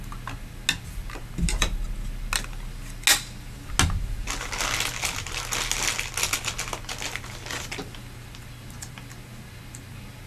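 Foil trading-card pack wrapper crinkling and cards being handled, with scattered light clicks and one sharper tap a little before three and a half seconds in. The rustling is busiest in the middle and fades toward the end.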